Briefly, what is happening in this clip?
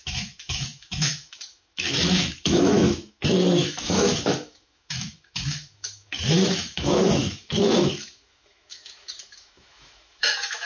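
A thin mark-making tool scratching through wet paint on heavy paper clipped to a wooden easel board, in many short, irregular strokes.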